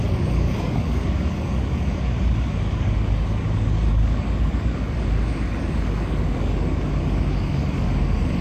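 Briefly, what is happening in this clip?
Street traffic on wet roads: the hiss and engine rumble of passing cars and buses, changing abruptly a few times.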